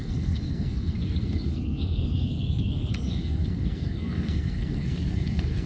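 Steady low outdoor background rumble with faint bird chirps now and then.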